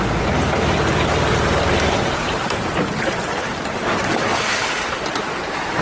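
Wind and water rushing past a sailing yacht under way, with a few light clicks and knocks. A low hum stops abruptly about two seconds in.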